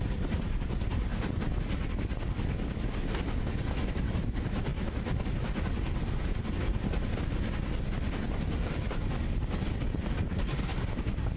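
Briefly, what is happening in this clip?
Exhaust beat of an LMS Jubilee class three-cylinder 4-6-0 steam locomotive hauling the train, heard from a carriage behind it: a rapid, unbroken chatter of exhaust beats over a steady rumble.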